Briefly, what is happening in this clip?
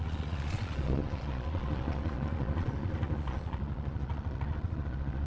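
A small motorbike's engine running steadily at low speed, a constant low hum.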